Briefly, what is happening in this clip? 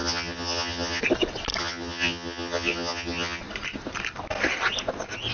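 A man chewing mouthfuls of biryani with chicken liver and gizzard curry, eaten by hand: steady chewing with many short mouth clicks.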